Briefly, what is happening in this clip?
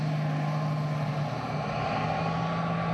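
Steady rumbling noise of military firing-range footage.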